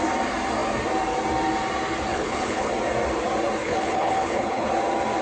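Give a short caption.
Conair Silver Bird handheld hair dryer running on its high heat and high airflow settings: a continuous rush of air with a steady whine.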